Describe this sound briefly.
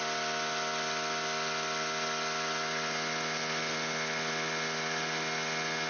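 Suzuki DT9.9 twin-cylinder two-stroke outboard running at a steady high speed under load, pushing an aluminium boat.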